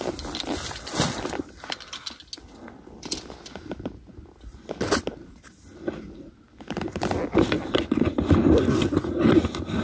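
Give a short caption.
Rustling and crunching of shrub branches and scuffs on rock as someone pushes through low scrub, with scattered knocks of the camera being handled.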